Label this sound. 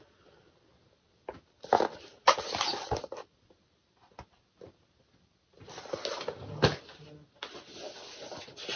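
book pages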